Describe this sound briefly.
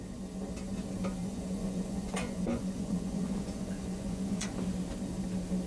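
Light clicks, knocks and clatter of items being handled beside a burning wood stove.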